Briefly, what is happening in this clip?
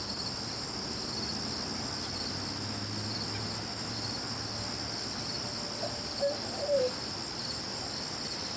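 Chorus of crickets and other insects: steady high trills.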